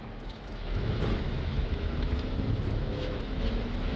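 Steady road and engine rumble inside a moving police patrol car's cabin, getting a little louder about a second in.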